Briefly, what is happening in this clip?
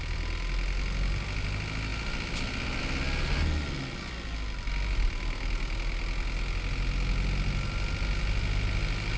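Hino Liesse bus's J05D 4.7-litre four-cylinder diesel running under way, its pitch climbing as it pulls through the gears.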